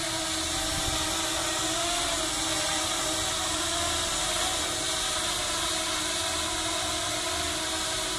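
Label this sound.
drone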